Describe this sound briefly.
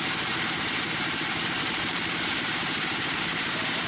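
A 42-inch bandsaw mill running steadily while a teak log is fed through the blade: a continuous mechanical drone with the blade's cutting noise over it.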